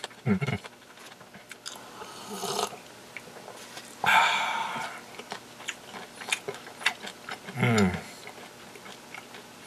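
Someone chewing Red Hots, small hard cinnamon candies, in their mouth: a run of small crunching clicks. Two short hums from the chewer come about half a second in and near the end, with a breathy exhale about halfway.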